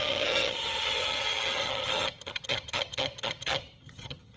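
Cordless drill running steadily, boring a pilot hole through a Perspex window panel into its wooden frame, stopping about two seconds in. A run of sharp clicks and taps follows.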